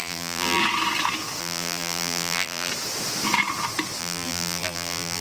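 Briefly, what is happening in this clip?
Liquid poured into a tall glass packed with ice, making a highball, with a few clinks of the ice.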